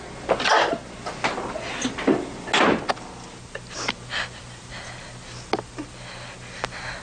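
A door knocking and thumping, the loudest thump near three seconds in, followed by light, scattered clicks and taps of a plastic contact lens case and solution bottles being handled on a counter.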